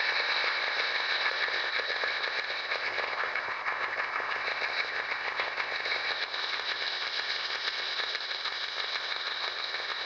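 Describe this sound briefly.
Powerline (PLC) networking signal around 8 MHz made audible by a simple radio receiver.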